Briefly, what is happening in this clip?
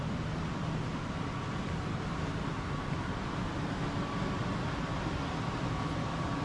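Steady city-street background noise with a low rumble.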